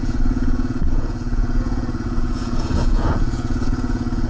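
Off-road motorcycle engine running at low, steady revs, with a single thud about a second in.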